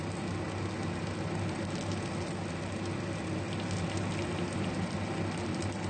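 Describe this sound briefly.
Egg-coated eggplants for tortang talong sizzling as they fry in oil in a pan.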